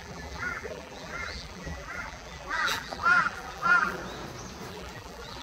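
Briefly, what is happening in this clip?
An animal calling.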